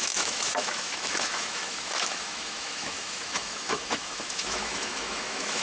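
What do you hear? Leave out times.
Scattered sharp clicks and light rattles of a nylon net being dragged off a wire-mesh chicken coop, over a steady background hiss.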